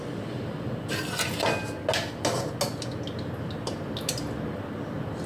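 Metal ladle knocking and clinking against a wok and a serving bowl as curry is scooped out: a quick cluster of knocks about a second in, the loudest with a brief metallic ring, then a few lighter taps.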